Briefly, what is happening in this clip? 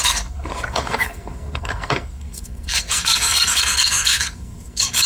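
Losi Mini-T 2.0's brushless motor and drivetrain whining in about four short high-pitched bursts.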